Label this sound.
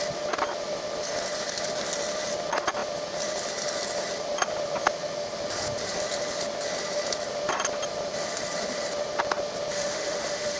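welding arc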